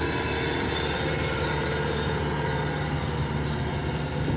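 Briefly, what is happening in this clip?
Kubota DC-105X combine harvester's diesel engine running steadily under load while it cuts and threshes rice, a continuous mechanical drone.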